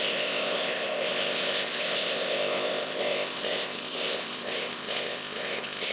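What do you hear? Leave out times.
Stock garden tractor's small engine running hard under load while pulling a weight-transfer sled, its note pulsing quickly and regularly for much of the pull before steadying. The sled's pan scrapes and sprays dirt underneath.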